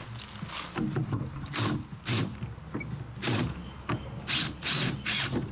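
Cordless drill driving screws into timber in short, irregular bursts.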